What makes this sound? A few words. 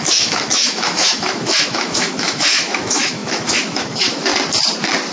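spray bottle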